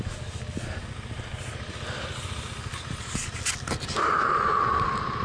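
Royal Enfield Himalayan's 411 cc single-cylinder engine idling steadily. A louder rushing noise rises about three and a half seconds in and fades away over a second or so.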